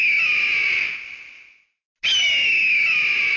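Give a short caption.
Bird-of-prey screams.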